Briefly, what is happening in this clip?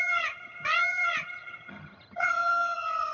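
Indian peafowl calling.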